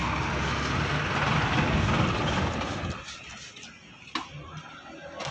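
Steady spray hiss of engine degreaser being sprayed onto a scooter's grimy engine, over a low steady machine hum. Both cut off about two and a half seconds in, and a single sharp click follows a second later.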